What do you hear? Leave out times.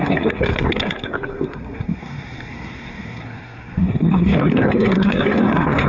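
A scuba diver breathing through a regulator underwater.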